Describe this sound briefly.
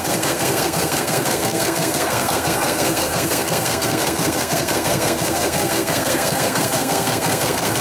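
CNY E900 computerised embroidery machine stitching a test design, its needle running in a fast, even rhythm.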